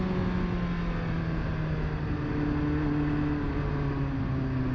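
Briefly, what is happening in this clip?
Yamaha FZ1's inline-four engine running on the move.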